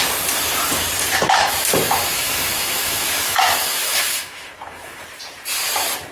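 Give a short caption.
Aerosol can of hairspray spraying onto dried grass plumes.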